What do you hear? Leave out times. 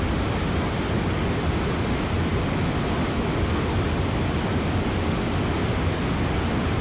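Large waterfall in spate, a heavy flow of muddy water pouring over boulders: a loud, steady rush of falling water.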